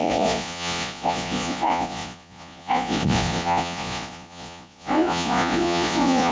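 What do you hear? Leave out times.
A girl's voice, vocalizing without clear words in two stretches.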